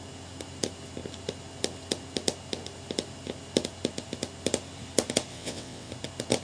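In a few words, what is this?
fingernail tapping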